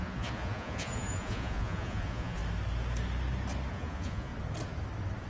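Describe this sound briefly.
Tram running on its rails.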